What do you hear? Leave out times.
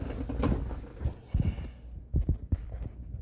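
Irregular soft taps, knocks and rustles: handling noise from the phone that is recording, as its screen is touched and scrolled.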